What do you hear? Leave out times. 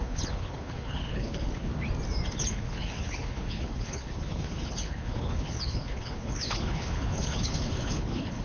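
Small birds, house sparrows and European starlings, chirping in many short high calls, thickest in the first part and sparser later, over a steady low rumble.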